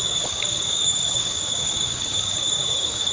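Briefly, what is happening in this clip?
Steady, high-pitched insect drone: one unchanging shrill tone with fainter overtones above it.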